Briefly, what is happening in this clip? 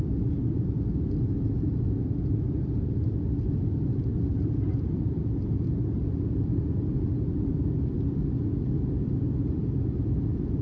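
Steady, loud cabin noise inside a Boeing 757-224 climbing out after takeoff: the low-pitched drone of its Rolls-Royce RB211 turbofans and the air rushing past the fuselage, holding level with no change.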